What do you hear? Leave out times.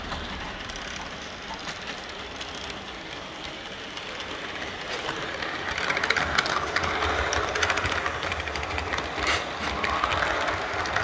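H0-scale model passenger train rolling along the layout's track, a steady clatter of small metal wheels on rails and rail joints with a low motor hum beneath.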